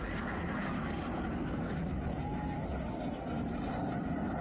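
Red Arrows BAE Hawk T1 jets flying a display, their Adour turbofan engines making a loud, steady jet noise overhead.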